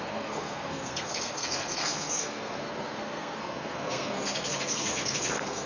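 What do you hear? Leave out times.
Many hummingbirds chipping and chattering.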